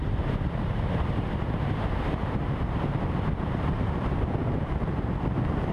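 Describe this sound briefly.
Motorcycle cruising at a steady highway speed: wind rushing over the microphone, with the engine's steady drone underneath.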